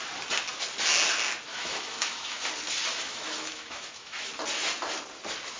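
Steel parts of a homemade hydraulic log splitter clanking and scraping as its log-loader arm is handled and swung into transport position, with irregular knocks and a louder scrape about half a second in.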